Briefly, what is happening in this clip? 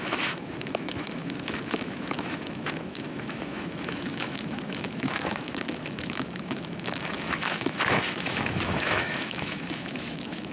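Footsteps crunching through deep, fresh snow.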